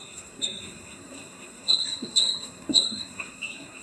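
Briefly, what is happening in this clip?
Dry-erase marker squeaking on a whiteboard as words are written: a run of short, high, irregular squeaks mixed with soft taps and strokes of the marker tip.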